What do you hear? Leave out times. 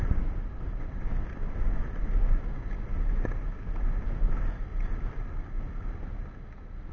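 Wind buffeting the microphone with a gusty rumble over the wash of shallow sea water.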